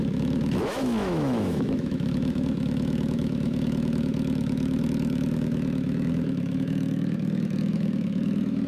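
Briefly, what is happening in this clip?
Honda CBR1000RR SP's inline-four engine running through an SC-Project aftermarket silencer.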